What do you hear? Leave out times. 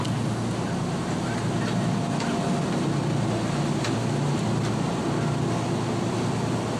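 Boat engine droning steadily while the boat is under way, mixed with rushing water from the wake, with a few sharp clicks scattered through.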